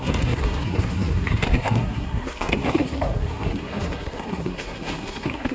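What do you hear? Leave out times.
Wind blowing on the microphone of a mountain bike speeding down a dirt forest trail, with the tyres rolling over dirt and leaves and the bike rattling over bumps in short knocks.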